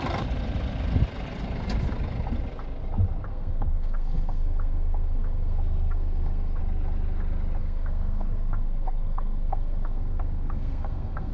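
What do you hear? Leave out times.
Scania G450's 13-litre inline-six diesel idling, first heard outside at the front of the truck and over the engine bay.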